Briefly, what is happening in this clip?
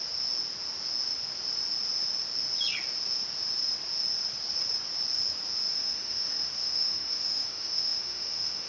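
Steady, high-pitched chorus of insects, unbroken throughout.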